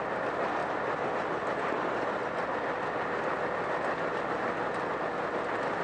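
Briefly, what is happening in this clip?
Lorry cruising at steady speed, heard from inside the cab: an even rumble of engine and tyres on the road, with a faint constant tone running through it.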